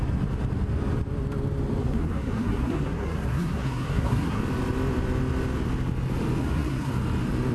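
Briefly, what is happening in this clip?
Yamaha FZ-07's parallel-twin engine running at a steady throttle through the curves, over heavy wind rush on the microphone.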